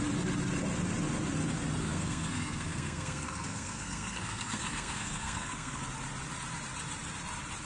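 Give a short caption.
Battery-powered toy trains running on plastic track: a steady whir from their small electric motors and wheels.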